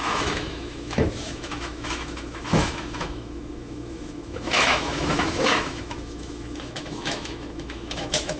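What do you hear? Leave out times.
Irregular kitchen handling noises at a mixing bowl: sharp knocks and clatter of containers and utensils.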